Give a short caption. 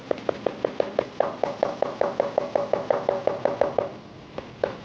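Chinese cleaver slicing and chopping garlic cloves on a cutting board.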